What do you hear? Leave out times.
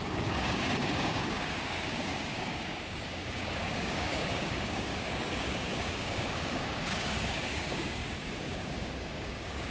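Small sea waves washing up and breaking on a sandy beach.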